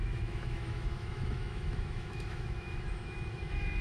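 DJI Mini quadcopter drone hovering, its propellers giving a steady whine made of several held tones over a low rumble.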